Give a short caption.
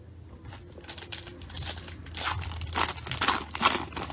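A foil trading-card pack wrapper being torn open and crinkled by hand. A few light ticks come first.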